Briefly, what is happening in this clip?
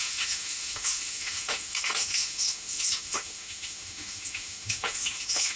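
Hot oil sizzling in a kadai as a tempering of mustard seeds, urad dal and chana dal fries, with sharp pops and crackles.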